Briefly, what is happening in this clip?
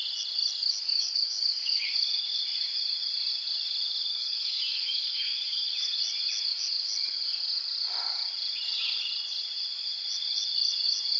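Insects chorusing: a steady high drone.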